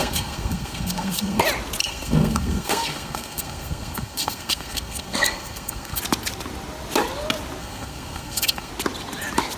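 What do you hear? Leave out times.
Tennis rally on an outdoor hard court.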